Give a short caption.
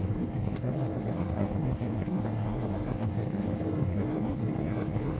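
Airliner cabin noise on final approach: a steady, loud rush of the wing-mounted jet engine and airflow, heard from a window seat over the wing.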